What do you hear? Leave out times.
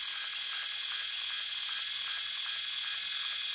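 Conair Quick Twist hair-twisting tool running, a steady high-pitched mechanical whir as it spins two strands of yarn fringe together.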